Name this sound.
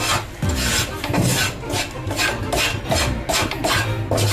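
spatula stirring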